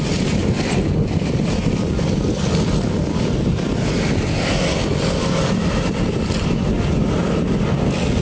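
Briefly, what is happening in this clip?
Motorcycle engine running while riding, mixed with a rushing noise.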